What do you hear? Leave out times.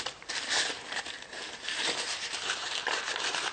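Crinkling, rustling handling noise with scattered small clicks as a new wheel bearing is taken from its wrapping and handled in gloved hands.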